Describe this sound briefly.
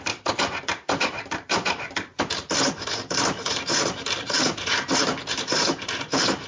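A chisel cutting into a lemon wood billet turning on a homemade foot-powered lathe.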